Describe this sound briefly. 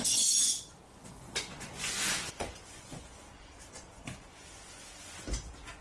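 A large cardboard shipping box being cut open and handled.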